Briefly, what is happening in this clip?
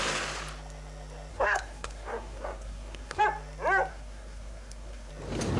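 Volkswagen Golf driving along a snowy road.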